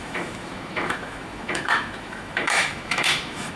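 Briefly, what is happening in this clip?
Light plastic clicks and taps as a small power-supply board is worked out of its black plastic housing by hand. There are a handful of scattered clicks.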